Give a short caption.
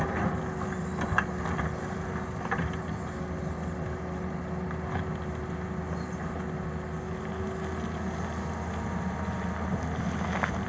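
Tata Hitachi hydraulic excavator's diesel engine running steadily under load as it digs.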